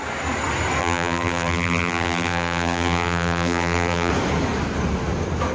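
Steady rushing noise with a low hum underneath.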